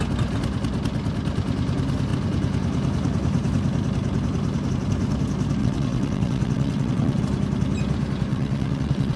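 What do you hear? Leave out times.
Engine of a drum concrete mixer running steadily, turning the mixing drum.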